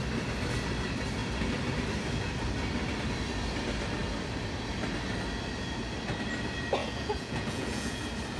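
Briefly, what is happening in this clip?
Freight cars of a passing Norfolk Southern train, covered hoppers and tank cars, rolling past at steady speed with a continuous rumble and wheel clatter on the rails.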